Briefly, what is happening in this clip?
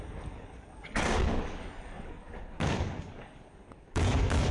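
Daytime aerial firework shells bursting overhead: sharp, loud bangs, each trailing off in a rolling echo.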